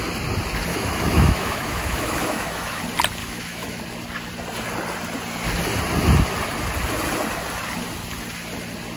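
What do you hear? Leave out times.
Small waves washing onto a sandy shore, with wind buffeting the microphone in several low thumps.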